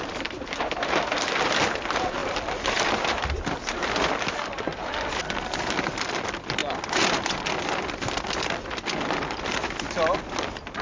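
Sailcloth crackling and rustling as a sail is bundled up and dragged about on a small yacht's deck, in irregular crackles with a louder one about seven seconds in.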